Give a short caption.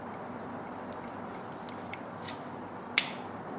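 Small metal wire terminal being handled and pushed against the oil pressure switch's connector.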